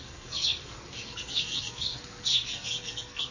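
Small birds chirping at a bird feeder: short, falling chirps, a few louder ones about a second apart with quicker ones crowded between.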